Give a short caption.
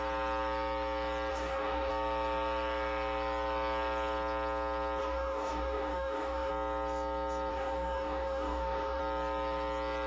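Steady electrical mains hum with many overtones, unchanging throughout.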